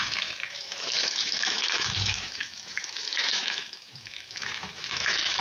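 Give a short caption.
Breaded chicken and potato cutlets shallow-frying in hot oil in a non-stick pan: a faint crackling sizzle that swells and fades several times.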